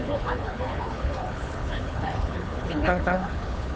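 Busy city street: a steady low rumble of road traffic, with snatches of passers-by's voices over it.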